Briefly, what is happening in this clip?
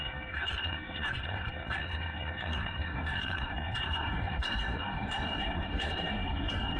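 Union Pacific intermodal freight train approaching and passing with its diesel locomotives, the train sound growing louder as it comes close.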